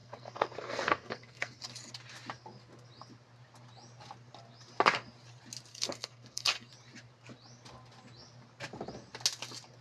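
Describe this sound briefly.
Irregular sharp snaps and knocks of dry firewood sticks being handled and laid on a small wood cooking fire, over a steady low hum.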